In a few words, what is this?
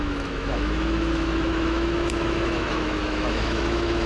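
backhoe loader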